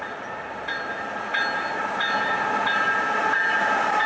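CN freight train's lead diesel locomotives approaching and growing louder, with the locomotive's multi-note air horn sounding from about a second in, in several blasts run together, dropping slightly in pitch near the end as the locomotive passes.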